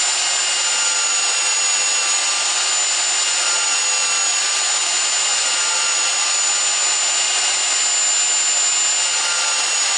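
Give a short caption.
Electric drill clamped to a workbench, driving a wire wheel brush at a steady speed with a constant high whine. A coin's edge is held against the spinning wire bristles to brush off the burr.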